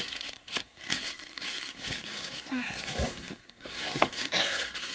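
Clear plastic wrapping crinkling and rustling as hands grip a bagged chainsaw in its cardboard box, with a few sharp knocks in between.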